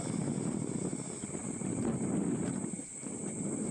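Steady, loud low rumbling noise of a moving ride over the rainforest, picked up on a camcorder microphone, with indistinct voices in it; it dips briefly about three seconds in.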